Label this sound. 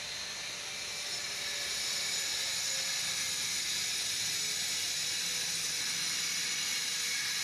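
machine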